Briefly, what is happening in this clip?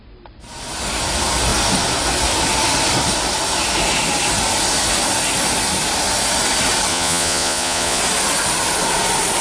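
Steam locomotive hissing steam loudly and steadily as it stands at a platform.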